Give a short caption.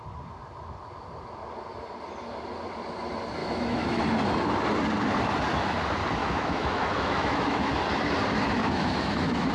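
Electric multiple unit (EMU) suburban local train passing close by, its wheels rumbling and clattering over the rails.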